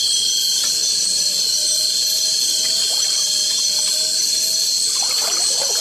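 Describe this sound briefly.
Steady night chorus of tropical forest insects and frogs: continuous high-pitched buzzing and trilling.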